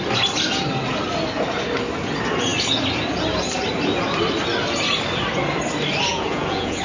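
Many caged songbirds chirping at once, a dense chorus of short, high chirps overlapping without pause.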